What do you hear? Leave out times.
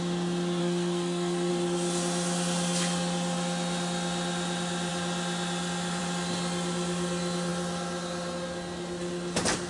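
Steady electric motor and pump hum from a running CNC horizontal boring mill and its high-pressure coolant unit.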